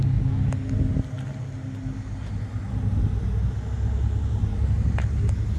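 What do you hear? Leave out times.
Carburetted V8 of a Plymouth 'Cuda idling with a steady deep rumble.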